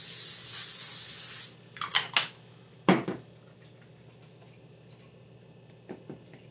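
Aerosol can of cooking spray hissing in one steady burst of about two seconds as it coats a sheet of aluminium foil. A few light clicks and a single knock follow.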